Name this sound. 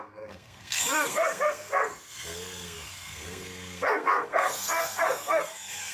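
dog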